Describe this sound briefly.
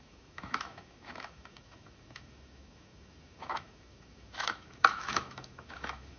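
Small cosmetic packaging handled close by: irregular clicks and taps of cardboard and plastic.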